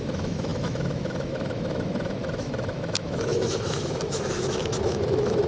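Steady roar of military fighter jets flying unseen above the clouds, growing a little louder after a sharp click about three seconds in.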